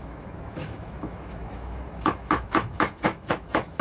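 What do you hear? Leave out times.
Cleaver chopping potato into cubes on an end-grain wooden cutting board.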